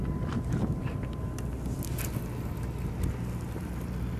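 A boat's engine running with a steady low hum, wind buffeting the microphone, and a few light clicks.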